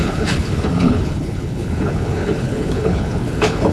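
Hand-cranked pasta machine being turned as a sheet of egg dough passes through its rollers, with soft mechanical ticking from the crank and gears and a sharper click about half a second in and again near the end.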